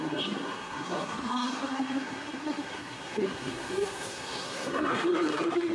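Ferrari supercar engines running at low speed as the cars roll slowly past, louder again about five seconds in as the next car comes through.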